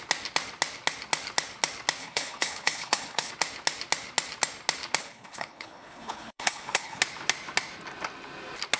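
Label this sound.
power hammer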